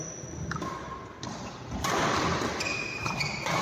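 Badminton being played on a court: sharp racket-on-shuttlecock hits and thuds, with short high squeaks. Two sharp cracks come close together near the end.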